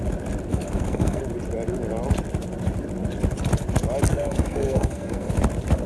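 Wind buffeting a phone's microphone while cycling: a steady, gusty low rumble. A man's voice comes through muffled at times in the second half.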